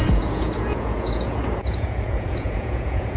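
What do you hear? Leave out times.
Wild birds calling: faint, scattered short high chirps over a low steady outdoor rumble.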